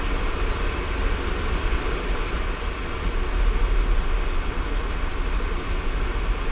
Blakiston's fish owl ... three birds present ... the calls are a duet ... male 1 3 ... female 2 4 ... or male 1 2 ... female 3 4 ... at 05:10 one bird flies off and the separate parts of the duet can be heard ... extremely cold and frequent snow showers ... Teling ProDAT 5 to Sony Minidisk ... just so fortunate to record any of this ...
26 February 2008, 18:30